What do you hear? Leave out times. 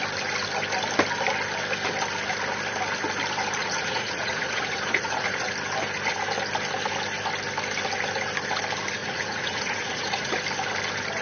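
Steady bubbling and trickling of water in a home freshwater aquarium, where a stream of air bubbles churns the water near the surface.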